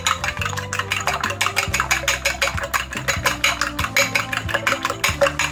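A metal fork whisking two raw eggs in a small ceramic dish, clicking against the dish in a fast, even rhythm of about six strokes a second.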